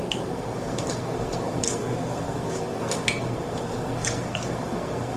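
A dozen or so faint, scattered clicks over a low steady hum: small mouth and swallowing sounds while sipping a cold drink from a glass with ice.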